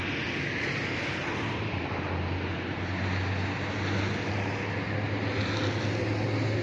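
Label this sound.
engine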